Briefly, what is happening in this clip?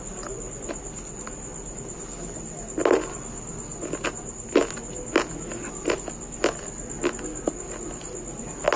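Multani mitti (fuller's earth clay) being bitten and chewed close to the microphone.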